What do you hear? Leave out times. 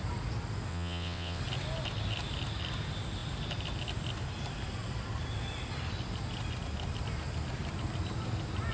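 Forest ambience: a high, rapidly pulsing trill that stops and starts over a steady low rumble.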